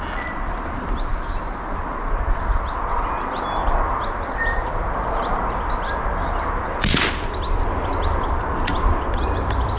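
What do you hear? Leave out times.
Small birds chirping and twittering throughout.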